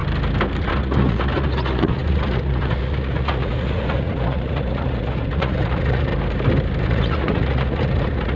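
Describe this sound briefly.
Heavy rain drumming on a car's roof and windscreen, heard from inside the cabin as a dense patter of drop taps over a low steady hum.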